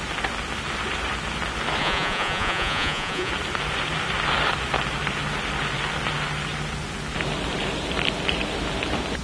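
Onions, mushrooms and chopped garlic sizzling in oil in a frying pan: a steady crackling sizzle with a few sharp pops near the end. It drops away suddenly about nine seconds in.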